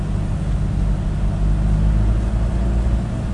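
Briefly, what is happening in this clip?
Engine and road noise of a moving vehicle heard from inside its cabin.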